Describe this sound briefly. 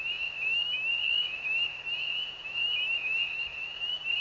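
Chorus of frogs calling: many quick, high-pitched notes overlapping in a steady run, over a low steady hum.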